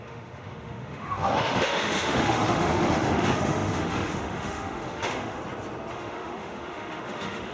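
Freight train's tank cars and covered hopper cars rolling past slowly, the wheels rumbling and clacking over rail joints. The sound jumps sharply louder a little under one and a half seconds in, then slowly eases, with a few sharp clacks later on.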